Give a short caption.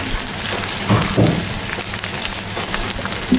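Boiled prawns sizzling in coconut oil in a non-stick frying pan while a spatula stirs them, with scattered scrapes and taps.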